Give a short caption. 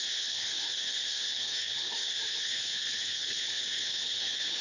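Steady, high-pitched insect chorus: an even shrill drone with no breaks or changes.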